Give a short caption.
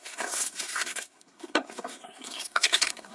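Plastic and foil packets rustling and crinkling as they are handled and stood in shelf cubbies, with many light taps and clicks against the shelves.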